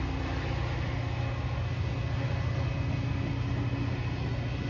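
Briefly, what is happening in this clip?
Metra F40PH-2 diesel locomotive and its bilevel passenger coaches passing close by: a steady heavy rumble of the diesel engine and wheels on the rails, easing slowly as the train goes by.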